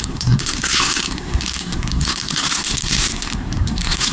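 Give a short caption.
Thin clear plastic bag wrapped around a bicycle chain, crinkling in several bouts as hands handle and unwrap it.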